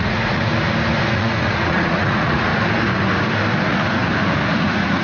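A full field of motocross bikes revving together and launching off the start, many engines running hard at once as the pack accelerates away.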